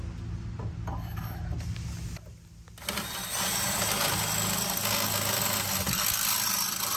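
Cordless drill with an extended quarter-inch bit drilling down through an aluminum pontoon railing tube, the motor running steadily. It eases off for a moment about two and a half seconds in, then runs again, louder.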